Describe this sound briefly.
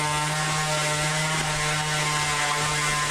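A loud, steady machine drone holding one constant pitch, with a buzzy row of overtones.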